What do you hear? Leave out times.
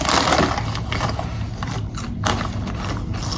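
Plastic snack bags crinkling and rustling as they are handled, in irregular crackles and clicks.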